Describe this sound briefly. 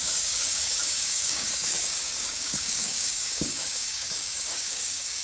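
Aerosol spray can hissing onto an engine crankshaft.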